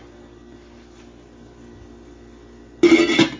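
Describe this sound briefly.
Stainless steel pot lid clattering against a metal pot.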